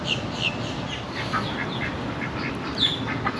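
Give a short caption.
Domestic ducks quacking on and off, calling in short repeated notes.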